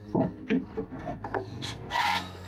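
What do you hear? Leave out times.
Wooden bunk bed frame parts knocking and rubbing against each other as they are pushed and fitted together: a series of short, sharp wooden knocks with some rubbing between them.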